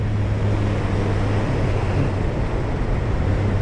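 1987 Kawasaki ZL1000's four-cylinder engine running steadily at road speed, with wind rushing over the microphone.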